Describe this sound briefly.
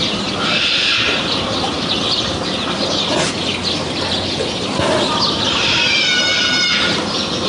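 Many birds chirping and calling steadily.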